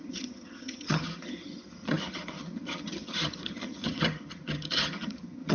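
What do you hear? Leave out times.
A thin metal blade scraping and rubbing in the seam between a balsa hatch and fuselage, prying at the hatch, with a few short knocks.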